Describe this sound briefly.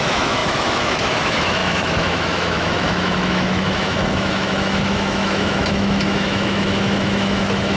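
Chevrolet Silverado pickup driving through soft sand while towing an 8 m boat: the engine drones steadily under load beneath a continuous rush of tyre and wind noise.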